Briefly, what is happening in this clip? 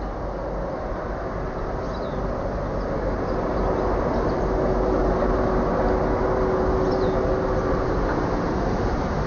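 Class 47 diesel-electric locomotive 47739 approaching with its Sulzer twelve-cylinder engine running, a steady drone over the rumble of the train.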